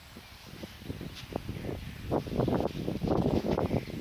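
Low rumble with irregular knocks and rustles on the microphone, quiet at first and growing louder over the second half.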